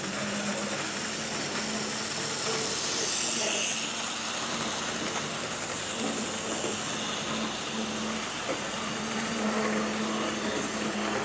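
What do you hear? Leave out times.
Wrenn OO-gauge model tank locomotive and coaches running on the layout's track.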